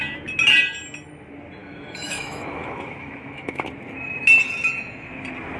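Steel wrench clinking against the nut and bolt of a truck's front leaf spring mounting: a few sharp metallic clinks with short ringing, the loudest about half a second in and again about four seconds in.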